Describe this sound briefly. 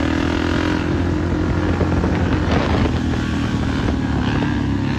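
Motorcycle engines running on a street ride, the nearest one loud. Its revs climb in long swells and fall back several times, with sharp drops as the throttle comes off.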